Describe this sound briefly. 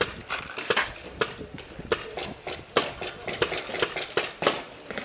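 Paintball markers firing around the field: a scattered run of sharp pops at uneven intervals, some louder and closer than others.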